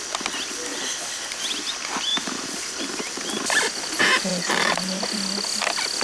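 A large animal's low, drawn-out groan lasting about a second and a half, starting about four seconds in, with rustling and crackling in grass before it.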